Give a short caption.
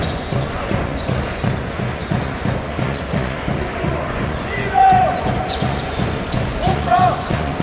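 Basketball arena game sound: crowd voices and chanting over the thud of a basketball being dribbled, with short sneaker squeaks on the hardwood court.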